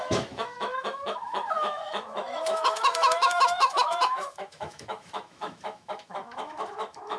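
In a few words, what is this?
chicken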